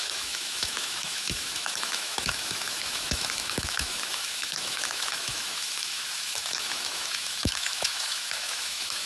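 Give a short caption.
Rain falling in a forest: a steady hiss with many sharp, close drops tapping.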